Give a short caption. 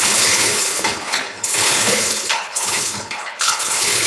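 Hand-pulled chain hoist lifting a heavy lathe motor drive assembly: the chain rattles through the hoist and the pawl clicks in a run of pulls with short pauses between them.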